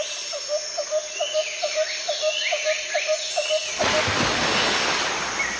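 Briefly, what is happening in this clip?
Bird calls and insect chirping: short repeated chirps, falling calls and a quick pulsing trill.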